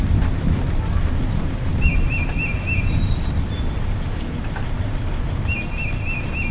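A bird singing: a short phrase of about five quick rising-and-falling chirps, given twice, with a few higher single chirps between, over a steady low rumble.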